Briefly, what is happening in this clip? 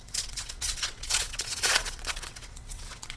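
Foil wrapper of a Donruss Optic basketball card pack crinkling and tearing as the pack is handled and ripped open.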